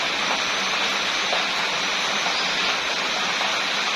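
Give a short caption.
Steady rain falling, an even hiss that does not change.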